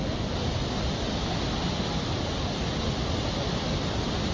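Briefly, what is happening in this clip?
Loud, steady rush of a river in flood: fast, muddy floodwater churning over rocks.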